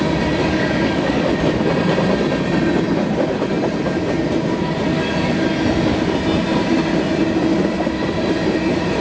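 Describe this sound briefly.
Covered hopper cars of a passing freight train rolling by at trackside: steel wheels on rail making an even, unbroken rumble with faint steady tones ringing through it.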